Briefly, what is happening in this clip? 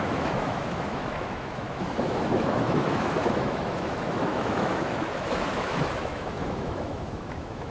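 Ocean surf washing onto a beach.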